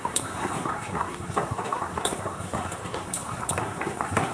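Flour-coated chicken pieces frying in hot oil in a pan: a steady sizzle with scattered sharp crackles and pops as more pieces go in.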